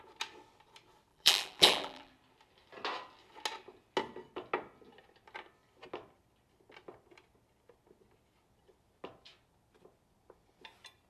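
Irregular clicks, clinks and knocks of a mounting bracket and its hardware being handled and fitted onto the side of a cab heater's housing on a workbench, with two louder knocks about one and a half seconds in and sparser ticks after.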